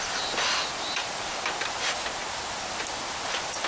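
Scattered light clicks and knocks, about half a dozen, with a brief scrape about half a second in, as the rolled-up aluminum slat tabletop of a camp table is handled and strapped together.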